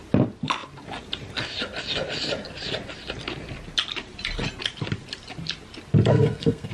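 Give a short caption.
Crisp bites and crunchy chewing of raw green baby mango slices coated in a chili and shrimp-paste dip, in irregular bursts of sharp snaps.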